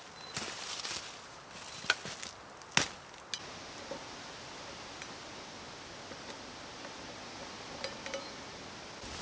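Sharp wooden knocks and clicks as a stick carrying an iron frying pan is set into the notches of two carved wooden stakes. The loudest knock comes about two and a half seconds in, and fainter ticks follow.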